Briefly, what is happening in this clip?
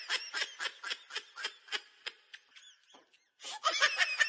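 Laughter in rapid ha-ha pulses, coming in three bouts with short pauses between them.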